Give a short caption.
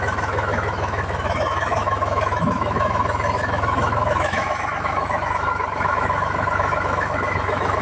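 Eicher tractor's diesel engine running hard under load as it drags a loaded trolley through deep mud.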